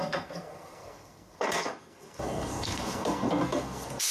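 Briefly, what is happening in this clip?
Hand-tapping at a bench vice: faint metal clicks and scraping as a tap is turned out of a freshly threaded bush.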